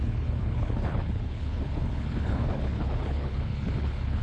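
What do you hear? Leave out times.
Wind rushing over the microphone of a moving motorcycle, over the bike's steady low engine drone.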